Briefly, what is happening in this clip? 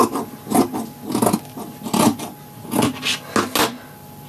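Scissors snipping through furry fabric.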